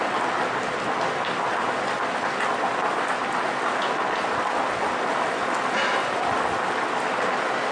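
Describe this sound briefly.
Pot of chicken soup boiling on an induction cooker: steady bubbling with many small pops, over a faint steady hum.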